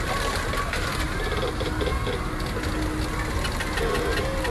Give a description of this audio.
Sound waving bamboo, In the Park, Distant sound of school, Zoom H4n+ Soundman OKM II